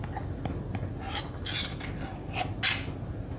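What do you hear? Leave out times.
Steel spoon scraping thick besan dough out of a plastic bowl and knocking against a steel sev press as the press is filled: a few faint scrapes and clicks.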